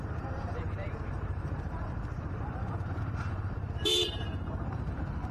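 Motorcycle engine running steadily at low speed, with a short vehicle horn toot about four seconds in.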